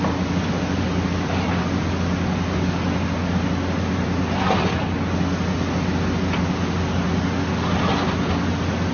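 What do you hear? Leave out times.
Automatic painting line for concrete roof tiles running: a steady machine hum under a constant hiss.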